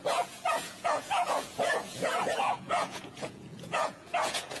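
Young dog barking repeatedly at close range in short barks, about three a second, with a brief pause about three and a half seconds in.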